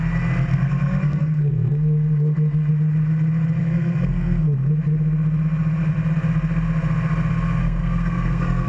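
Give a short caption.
Kawasaki Ninja ZX-10R's inline-four engine running under way, loud and close.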